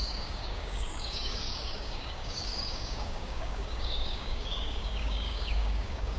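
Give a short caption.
Birds chirping: many short, high calls, often overlapping, over a low steady rumble.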